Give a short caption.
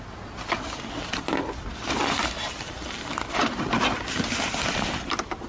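Nylon mesh drawstring bag rustling as a nested camping cook pot set is pulled out of it.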